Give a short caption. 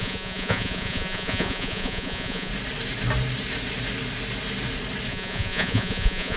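Cubes of squash frying in a nonstick frying pan, a steady sizzle, stirred with a plastic slotted spatula.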